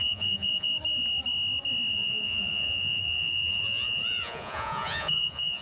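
A sharp hand slap from a high five, then a loud, steady, shrill tone held for about four and a half seconds with brief breaks, over crowd murmur at a busy bar.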